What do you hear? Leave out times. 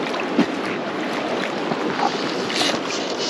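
Fast river water rushing and sloshing along a rocky bank.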